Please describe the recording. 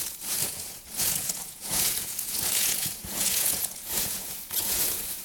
Sound effects > Other
recorded on a Zoom H2n